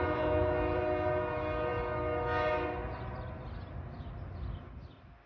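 Metro-North commuter train's horn sounding one long blast of about three seconds, followed by the train's rumble fading as it pulls away.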